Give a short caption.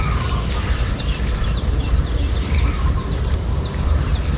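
Outdoor ambience of birds chirping and calling here and there over a steady low wind rumble on the microphone.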